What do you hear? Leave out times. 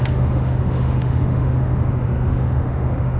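A boat motor humming steadily, with wind rushing over the microphone.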